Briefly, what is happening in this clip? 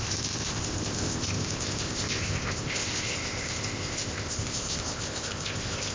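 Steady rain falling and pattering on the ground and puddles: a dense, even hiss full of small drop ticks.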